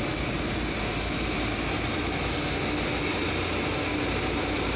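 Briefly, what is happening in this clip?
Pickup truck carrying a truck camper driving slowly into a large test chamber.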